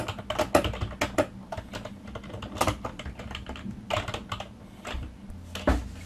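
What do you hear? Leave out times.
Computer keyboard typing.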